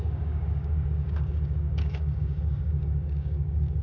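Pickup truck engine idling with a steady low hum, and a few light clicks as the electric trailer jack's power cord is handled and plugged into the truck.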